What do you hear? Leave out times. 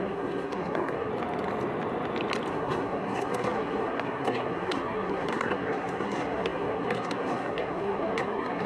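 Small waves lapping and sloshing against concrete quay steps, a steady wash of water with many scattered sharp clicks and pops.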